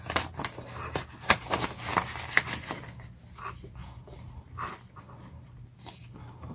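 Paper banknote and clear plastic binder pouch rustling and crinkling as a $10 bill is slid into the pouch and pressed flat. A dense run of crackles over the first three seconds, then a few scattered clicks.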